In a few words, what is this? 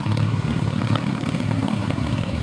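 tractor engine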